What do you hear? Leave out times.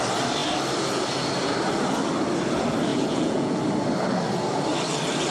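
Twin Pratt & Whitney JT12 turbojets of a 1965 North American Sabreliner 40A at climb-out power after takeoff, a steady jet engine noise.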